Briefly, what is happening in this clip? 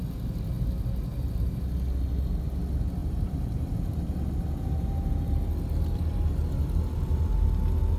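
Car driving along an open road, heard from inside the cabin: a steady low road and engine rumble.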